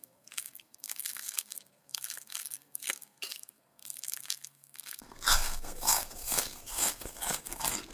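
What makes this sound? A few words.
eating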